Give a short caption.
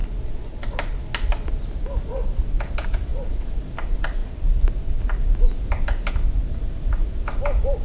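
Footsteps crunching on frozen forest ground, irregular sharp steps, over a low rumble of wind on the microphone, with a few short low calls in small groups now and then.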